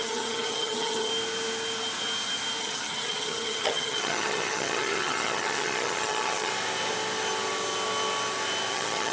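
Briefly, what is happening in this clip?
Hoover WindTunnel Max upright vacuum cleaner running continuously, a steady motor whine over rushing air.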